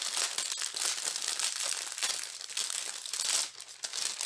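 Plastic wrapping crinkling as it is handled, in irregular crackles with a louder burst about three and a half seconds in.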